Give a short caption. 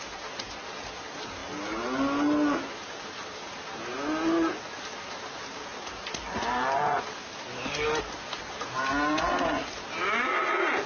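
Cows mooing again and again.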